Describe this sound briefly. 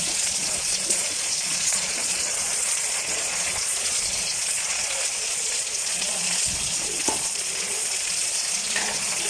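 Potato slices and green chillies frying in oil in a wok: a steady sizzling hiss with small pops.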